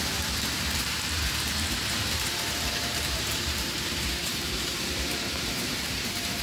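N-scale model trains running on the layout: a steady rushing, rain-like noise of small wheels on rails, with a low, uneven rumble underneath.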